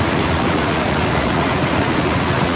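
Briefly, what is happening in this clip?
River water cascading over rock ledges in whitewater falls: a loud, steady, unbroken rush of falling water.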